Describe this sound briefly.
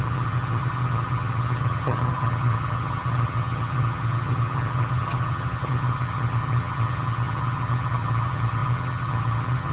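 Milling machine running steadily under power, its motor giving a constant hum and a high steady whine.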